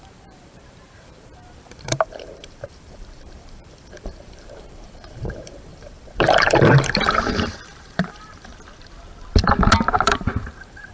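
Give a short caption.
Sea water splashing and sloshing against a handheld action camera held at the surface, with irregular sharp knocks and short bursts of splashing.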